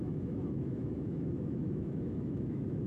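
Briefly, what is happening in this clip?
Steady roar of jet engines and rushing air heard inside the cabin of an Airbus A321 airliner in flight: a loud, even, low rumble.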